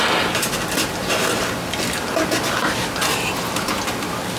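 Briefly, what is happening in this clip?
Cut paper pieces being handled, folded and pressed down by hand: soft rustling with scattered light clicks and taps.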